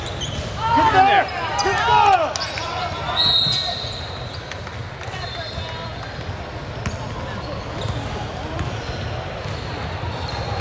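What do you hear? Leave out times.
Basketball game in a large echoing gym: a ball bouncing and sneakers squeaking on the hardwood court.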